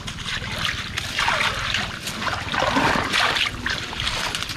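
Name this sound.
mud and water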